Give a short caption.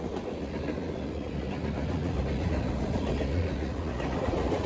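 Freight train cars (open hoppers and tank cars) rolling past: a continuous noise of steel wheels running on the rails that swells and eases as the cars go by.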